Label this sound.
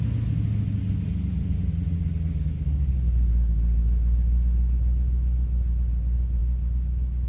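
car exhaust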